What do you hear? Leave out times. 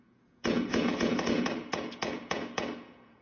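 Gunshots.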